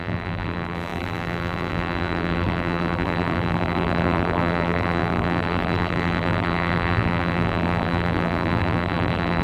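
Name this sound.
jet engine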